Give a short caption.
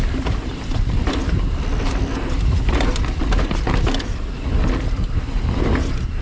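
Mountain bike descending a rough dirt trail: steady wind rush on the camera microphone and tyre rumble, broken by sharp knocks and clatters of the bike hitting rocks and roots several times.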